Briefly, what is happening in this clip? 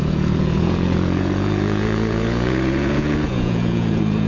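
YCF S147 flat-track bike's single-cylinder engine running under hard riding, its pitch rising and falling several times as the throttle is opened and closed through the turns, heard from on board.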